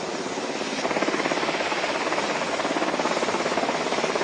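Black Hawk helicopter on the helipad after landing, rotor and turbines still running, with a rapid even beat of the blades. It grows louder about a second in, then holds steady.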